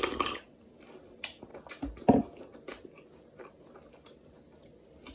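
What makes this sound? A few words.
eating and drinking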